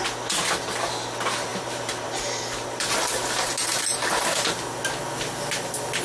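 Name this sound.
kitchen clatter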